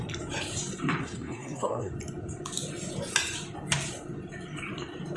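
Tableware clinking as people eat: spoons tapping and scraping a cooking pot, plates and plastic food containers, in scattered sharp clicks and knocks about once a second.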